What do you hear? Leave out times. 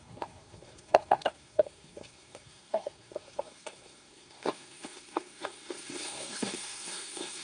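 Popcorn kernels tipped into a hot enamelled pot, rattling and clicking against the enamel.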